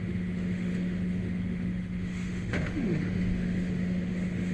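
Steady low engine hum running without change, as of a vehicle idling close by, with a sharp click and a short falling squeak about three seconds in.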